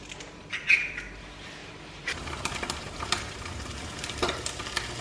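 Eggs frying in oil in a nonstick pan, sizzling with many small crackling pops. A few faint clicks come first, the sizzle grows denser about two seconds in, and it cuts off suddenly near the end.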